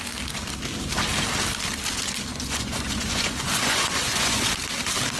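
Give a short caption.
A troop of macaques handling and eating food: a steady mix of rustling, crinkling and small clicks.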